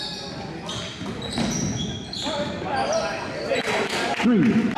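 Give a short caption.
Live indoor basketball play on a hardwood gym court: the ball bouncing, sneakers squeaking, and players shouting to each other, all echoing in the hall.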